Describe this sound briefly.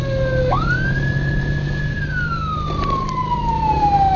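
Emergency siren wailing in a slow repeating cycle.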